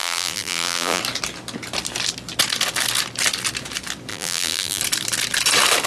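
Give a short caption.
Trading cards rustling and sliding against one another as a stack is flipped through by hand, in quick crisp flurries.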